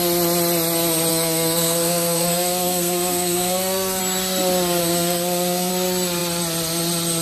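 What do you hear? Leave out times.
An air-pressure-driven (pneumatic) motor on a barn gate mechanism running continuously, giving a steady pitched drone that wavers slightly in pitch, with a thin high whine above it.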